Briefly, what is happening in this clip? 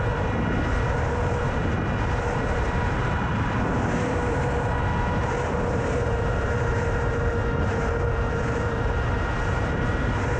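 Electric motors and propellers of a small remote-controlled FPV aircraft, heard from its onboard camera: a steady whine whose pitch wavers slightly, over heavy wind rush on the microphone.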